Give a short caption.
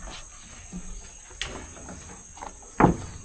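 Footsteps climbing wooden stairs and crossing a wooden plank floor: irregular knocks and thuds.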